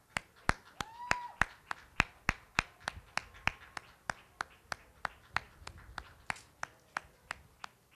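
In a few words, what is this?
clicks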